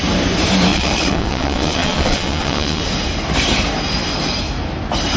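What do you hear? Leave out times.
Slow train of yellow Network Rail track vehicles hauled by a Class 43 HST power car passing along curved station track, its wheels squealing steadily with high-pitched tones and clicking over the rail joints.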